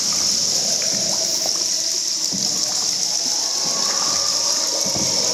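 Water in an underground river cave: trickling and splashing over a steady high-pitched hiss.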